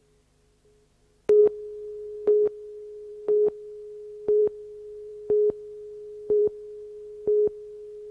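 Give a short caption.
Broadcast line-up tone under a station ident slate.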